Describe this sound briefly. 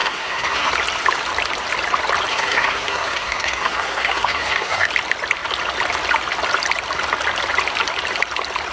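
A small stream trickling and babbling steadily.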